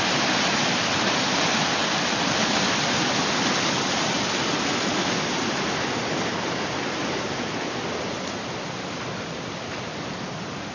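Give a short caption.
Floodwater pouring over a mill dam's spillway: a steady rush of churning white water that grows louder.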